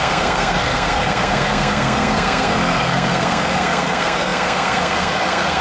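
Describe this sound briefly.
Metal lathe running steadily with a motorcycle cylinder head spinning in its chuck, a constant machine hum.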